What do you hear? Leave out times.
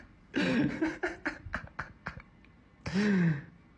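Orange long-haired cat vocalising.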